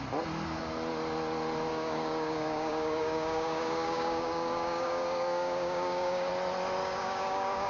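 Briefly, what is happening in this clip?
Kawasaki Z900 inline-four engine accelerating through the gears from the rider's seat.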